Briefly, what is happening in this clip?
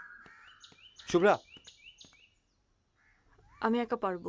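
Birds calling: a repeated warbling call.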